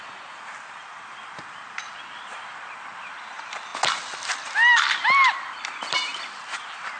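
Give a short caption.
Open-air field ambience with a steady hiss, broken by three sharp knocks, the first the loudest. Between the first two knocks, a bird gives two short rising-and-falling chirps.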